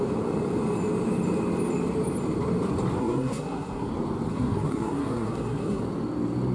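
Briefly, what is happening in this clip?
Road traffic on a hairpin bend: motorcycle and truck engines running as they pass.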